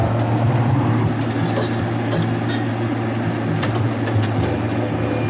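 A steady low mechanical hum, with a few faint light clicks over it.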